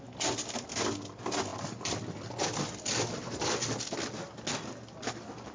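Footsteps crunching on gravel at a walking pace, about two steps a second.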